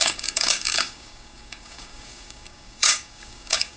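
Leica M3 cloth focal-plane shutter being cycled: the film advance lever is wound with a short run of ratcheting strokes in the first second, then the shutter fires with a single crisp click about three seconds in, followed by a lighter click. At this faster speed (1/60 and above) the shutter fires without the slow-speed governor's buzz.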